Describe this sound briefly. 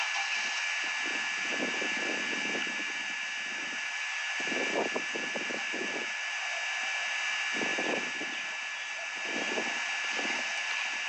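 Loud, steady rushing noise with a thin high whine running through it.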